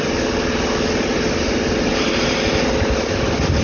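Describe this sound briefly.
Sydney Trains Tangara electric train standing at the platform.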